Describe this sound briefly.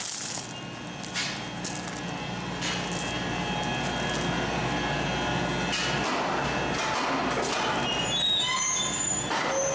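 Hoist chains clinking and steel scraping against steel as a freshly hot-dip galvanized Land Cruiser frame is swung on chains and lowered onto a concrete floor. The sound is a busy clatter full of many short, high-pitched metallic squeals and clinks.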